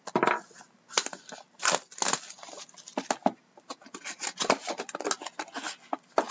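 Crinkling plastic shrink wrap being pulled off a cardboard trading-card hobby box, then cardboard rustling and scraping as the box is opened and its mini boxes are slid out. It is a dense run of irregular crackles.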